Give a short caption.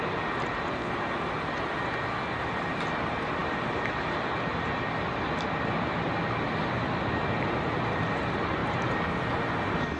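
Chicago 'L' rapid-transit train running over the elevated track structure, a steady rumble of wheels on steel rail.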